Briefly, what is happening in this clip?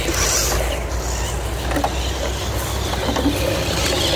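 Small electric motors and gearboxes of RC crawler trucks whining as they drive over grass, the whine wavering in pitch with the throttle.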